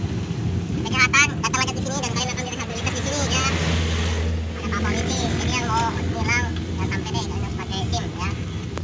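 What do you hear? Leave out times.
Car cabin noise while driving at low speed: a steady low engine and road rumble.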